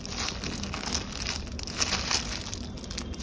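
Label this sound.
glove crinkling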